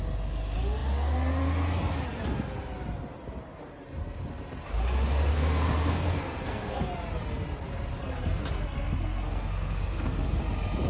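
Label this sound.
garbage truck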